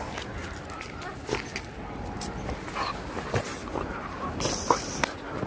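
A Podenco Orito dog giving a few short whimpers in the second half.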